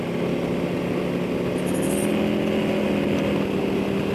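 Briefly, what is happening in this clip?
Harley-Davidson Road King Special V-twin with Vance & Hines slip-on exhausts, heard while riding.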